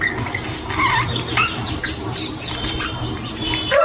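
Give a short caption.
Pet budgerigars chirping softly in short, quick notes.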